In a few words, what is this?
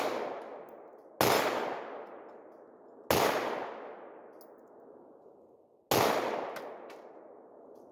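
handgun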